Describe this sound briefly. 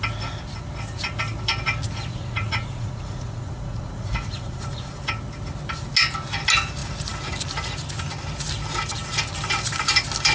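Light metallic clicks and ticks of a 2008 Honda Accord's front brake caliper bracket bolt being handled and threaded in by hand.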